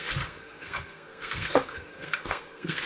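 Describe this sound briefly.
A hand stirring dry spelt and hemp flour with salt in a plastic mixing bowl.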